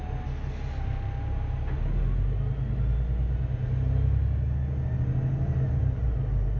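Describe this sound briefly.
VDL DB300 double-deck bus with a Cummins ISBe 6.7-litre six-cylinder diesel and Voith DIWA automatic gearbox.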